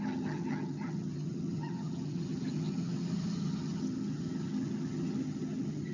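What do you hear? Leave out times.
A steady low engine rumble throughout.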